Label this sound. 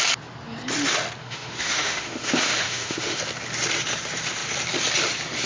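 pouring grit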